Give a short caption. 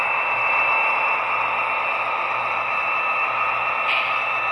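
Märklin model train rolling past, with a steady whirring rolling noise of the wheels on the track and a thin, steady high whine; it fades slowly as the train moves along.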